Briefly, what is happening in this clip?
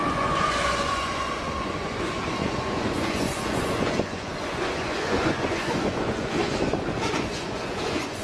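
A fast freight train of crude oil tank cars rolling past: a steady, loud rumble and rattle of steel wheels on rail, with repeated clicks and clacks as the wheels pass over the track.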